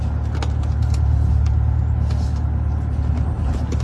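Car driving, heard from inside the cabin: a steady low rumble of road and engine noise, with a few faint, irregular clicks.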